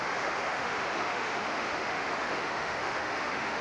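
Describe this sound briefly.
Audience applauding.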